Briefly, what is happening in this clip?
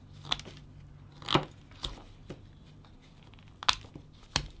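Whittling knife slicing thin shavings off a wooden block in short, crisp cuts, about twenty at an uneven pace, as the top of the carving is rounded over.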